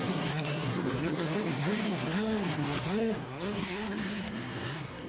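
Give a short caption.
Several dirt bike engines revving, the pitch rising and falling again and again as the throttles are blipped on and off. The bikes are picking their way through a rocky section of the racecourse.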